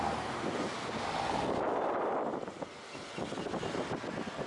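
Wind buffeting the microphone over the running engine of an open-top double-decker tour bus and the surrounding city traffic. The noise thins and dips briefly about two and a half seconds in.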